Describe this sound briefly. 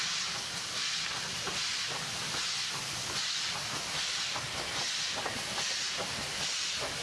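GWR 2800-class 2-8-0 steam locomotive No. 2857 working past, its exhaust chuffing in a steady rhythm.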